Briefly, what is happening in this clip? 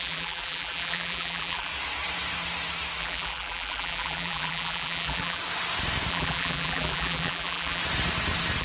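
A hand file rasps in strokes over the welded face of a steel sledgehammer head held in a vise.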